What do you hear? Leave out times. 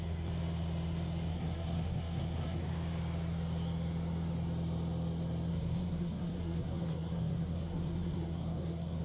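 A light aircraft's piston engine and propeller running steadily at cruise, heard from inside the cockpit with rushing airflow noise over it.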